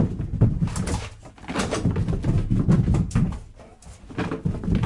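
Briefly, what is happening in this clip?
A dog running on stairs: quick patters of paw thuds and claw clicks on the steps.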